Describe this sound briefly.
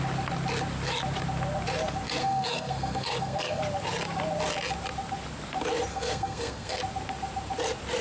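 Banana flower being shaved and chopped against a fixed upright blade held down by the foot: irregular sharp cutting clicks. Birds call in the background, one repeating a rapid run of even notes.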